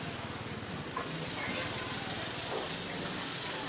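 Steady background din of a busy wet market, with faint distant voices over a low mechanical rumble.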